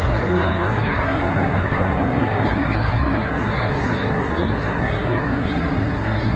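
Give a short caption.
Birds chirping, many short high calls in quick succession over a steady background rush.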